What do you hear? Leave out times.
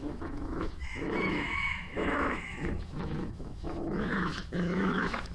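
Two puppies growling and yapping in quick short bursts as they play-fight.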